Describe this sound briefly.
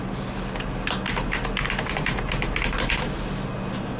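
Typing on a computer keyboard in several quick bursts of keystrokes, with a few single clicks in between.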